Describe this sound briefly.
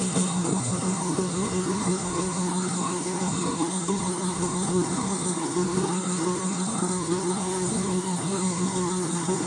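Industrial lockstitch sewing machine running steadily as it stitches fleece, its motor humming with a rapid even stitching rhythm.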